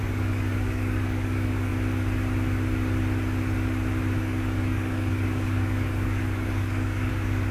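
Steady electrical mains hum with several low tones, under a constant background hiss.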